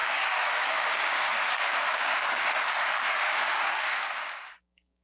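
Large audience in a legislative chamber applauding, a dense steady clapping that fades out and stops near the end.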